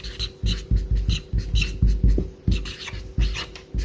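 Chisel-tip felt marker writing on paper: a faint run of short, quick pen strokes, several a second, as letters are drawn.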